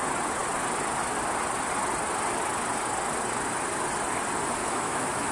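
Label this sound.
insects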